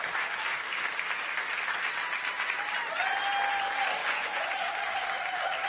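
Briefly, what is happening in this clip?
Audience applauding, with voices calling out over the clapping.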